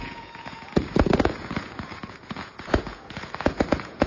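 Aerial fireworks going off: a rapid, irregular series of sharp bangs and pops in clusters, with a whistling tone that fades out about a second in.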